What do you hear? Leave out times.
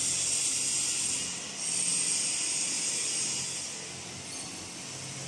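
Factory-floor machinery noise.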